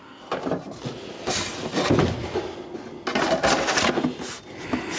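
Plastic bar cover (scabbard) being handled and slid over a Stihl chainsaw's bar and chain: irregular scraping and rattling, loudest in two spells around two seconds in and again around four seconds in.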